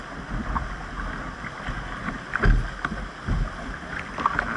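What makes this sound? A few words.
river rapids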